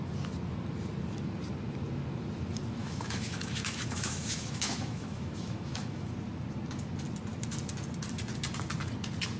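Scattered light clicks and taps from a corgi puppy moving about and playing with a tennis ball on a hard floor, over a low steady room hum, with a single soft thump near the end.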